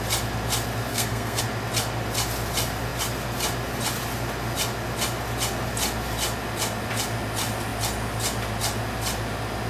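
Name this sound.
kitchen knife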